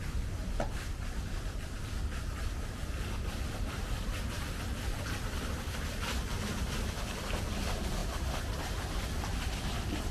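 Steady outdoor background noise: a low rumble under an even hiss, with a few faint clicks here and there.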